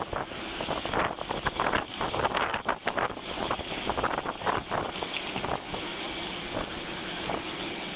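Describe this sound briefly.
Strong wind buffeting the microphone in gusts.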